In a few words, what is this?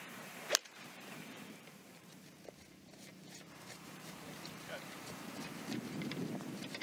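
golf shot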